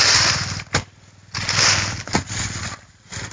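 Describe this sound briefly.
A wooden-handled digging tool jabbing and scraping into dry, clumpy paddy soil to dig out a rice-field crab burrow, clods crunching and breaking apart in a series of irregular strokes with short pauses between them.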